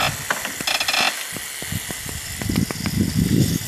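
A compact camera's zoom motor ticking and whirring as the lens zooms out, a quiet run of irregular small clicks, with two short high-pitched sounds in the first second and a half.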